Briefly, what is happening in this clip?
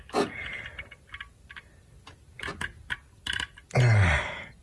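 Scattered light clicks and taps of metal parts being handled as a camshaft actuator solenoid is wiggled loose from its bore in the cylinder head.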